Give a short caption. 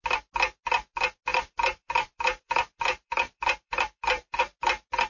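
Clock ticking.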